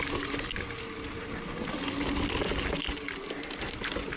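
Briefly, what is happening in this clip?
Varla Eagle One off-road electric scooter riding over rough grass and a pine-needle trail: a faint steady motor whine under the rolling noise of the tyres, with frequent short rattles and knocks as it goes over bumps.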